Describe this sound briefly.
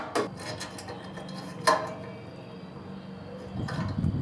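Scattered metal clinks and knocks of hand tools and engine parts being handled while a small overhead-valve generator engine is put back together.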